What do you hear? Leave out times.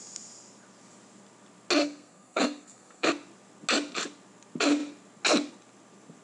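A lighter is flicked and a soft hiss follows while a pipe bowl is lit.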